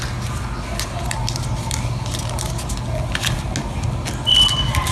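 Folded origami paper being opened out by hand: faint crinkling and crisp little clicks of the creased paper over a low steady hum. A brief high squeak comes about four and a half seconds in.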